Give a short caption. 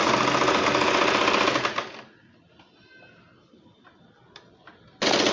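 Electric domestic sewing machine stitching fast in two runs.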